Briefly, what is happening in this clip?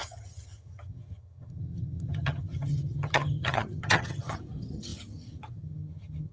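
Thin paper pages of a coloring book being turned and handled: dry rustling and crinkling with many small sharp clicks, coming in several bursts.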